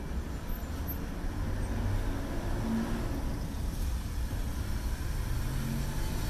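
Steady low rumble of engine and road noise inside the cabin of a moving vehicle, mixed with the surrounding traffic.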